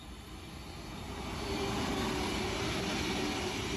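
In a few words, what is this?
electric train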